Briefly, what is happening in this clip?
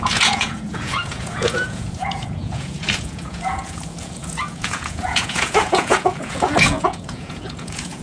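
Backyard hens clucking in short calls while they feed, with many sharp taps and knocks scattered through.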